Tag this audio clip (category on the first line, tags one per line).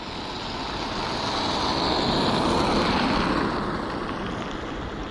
Sound effects > Vehicles
car
automobile
vehicle